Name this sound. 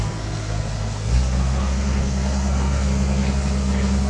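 engine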